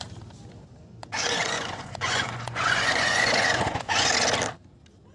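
Toyshine remote-control stunt car's electric drive motors and plastic gearboxes whirring in four short bursts as it is driven in spurts, with a whine rising and falling in the longest burst. The bursts begin about one and a half seconds in and cut off abruptly about a second before the end.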